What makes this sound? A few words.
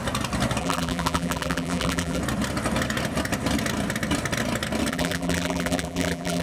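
vehicle engine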